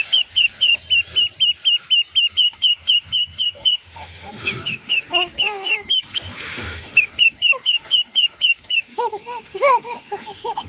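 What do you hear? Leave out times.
Duckling peeping.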